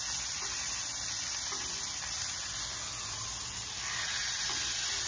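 Flat-cut brisket searing on a hot Blackstone flat-top griddle: a steady sizzle that grows a little louder near the end.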